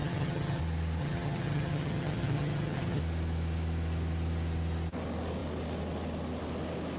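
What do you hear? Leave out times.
Single-engine light plane's piston engine and propeller droning steadily, heard inside the cabin.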